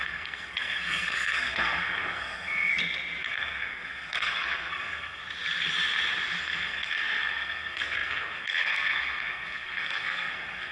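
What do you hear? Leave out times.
Ice hockey practice in a rink: skate blades scraping and carving the ice.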